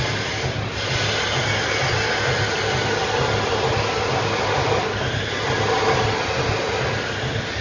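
Paper blank punching machine for ice cream cone sleeves running, a steady mechanical clatter with a regular low beat from its punching stroke as the paper web feeds through.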